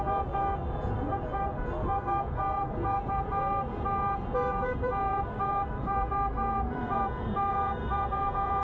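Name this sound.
car horn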